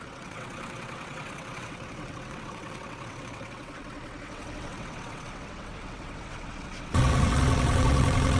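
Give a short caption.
Truck sounds: a steady engine-like noise.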